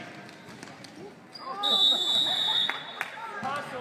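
Referee's whistle blown in one long steady blast about two seconds in, lasting over a second, over spectators shouting and a basketball bouncing on a hardwood gym floor.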